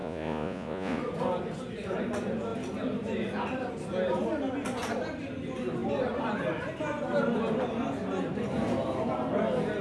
Yangjae Dakjip(chicken center), interior noise, people eating & drinking
양재닭집, 내부 소음
서울, 대한민국